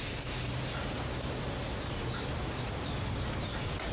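Hiss of water on a smouldering sage smudge stick, dying away in the first half second. Faint bird chirps follow, then a single sharp knock near the end as the stick is stubbed into a bowl.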